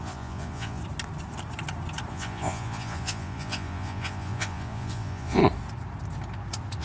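Light, scattered clicks and scrapes of a small screwdriver probing the rust- and sludge-clogged coolant drain hole of a Chevrolet 350 V8 engine block, over a steady low hum. About five and a half seconds in, a short sound falls in pitch.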